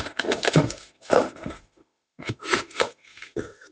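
A small cardboard parts box being torn open by hand, with irregular tearing, scraping and crinkling noises and a short pause about halfway through.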